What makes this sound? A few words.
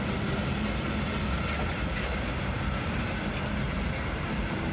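steam train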